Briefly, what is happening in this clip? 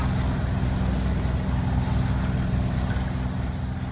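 Sailboat's engine running steadily under throttle, with wind and water rushing past the hull in choppy seas.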